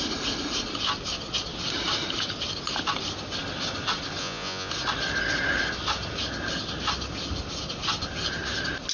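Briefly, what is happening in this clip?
Small brass valve parts and a steel screwdriver being handled on a workbench: irregular light clicks and clinks of metal.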